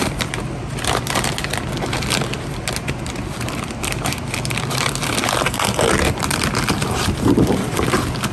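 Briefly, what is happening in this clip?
Packaging crinkling and rustling, with scattered short clicks and scrapes, as items are unpacked from a cardboard shipping box.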